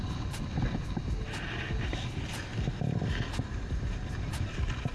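Wind rumbling on the microphone over the wash of surf breaking against the jetty rocks, with a few light knocks from handling.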